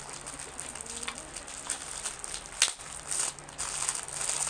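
Clear plastic wrapper crinkling and crackling as it is handled and pulled off a small wallet, with one sharper crackle a little under three seconds in.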